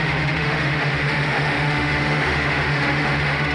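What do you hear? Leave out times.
Dromida Ominus quadcopter's electric motors and propellers running steadily, a loud close-up buzz picked up by the camera riding on the craft.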